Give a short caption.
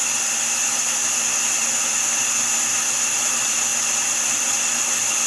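Handheld propane or MAPP gas torch burning with a steady hiss.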